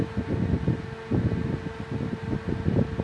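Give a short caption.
A fan running with one steady hum, under frequent irregular low thumps and rumbles.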